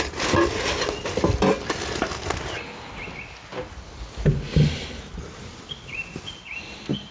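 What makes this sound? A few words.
dishes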